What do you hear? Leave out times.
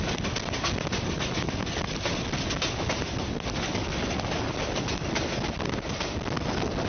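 Wind rushing over a microphone held out from the side of a moving passenger train, over the steady rumble of the train running on the track, with frequent small clicks.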